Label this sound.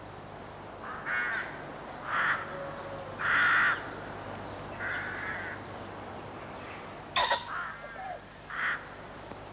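bird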